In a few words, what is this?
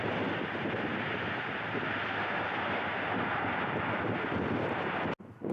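jet engine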